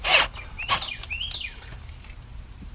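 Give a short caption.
Cordless drill driver running in short spurts, driving the screw of a hose clamp on a rubber no-hub pipe coupling until it is tight. Birds chirp in the background.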